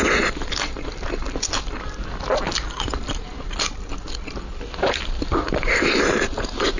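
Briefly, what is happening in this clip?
Close-miked chewing of a mouthful of spicy noodles.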